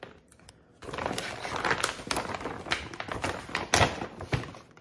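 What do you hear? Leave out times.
Paper gift bag being opened and handled: rustling and crinkling, with small knocks.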